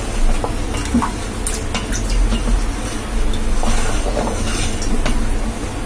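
Wet raw potato sticks lifted by hand out of a steel bowl of cold water: water sloshing and dripping, with scattered light knocks as the sticks are set down on a plate.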